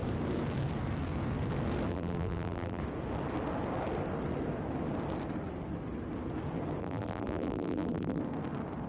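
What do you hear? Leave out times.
Military display aircraft flying past low with a loud engine roar.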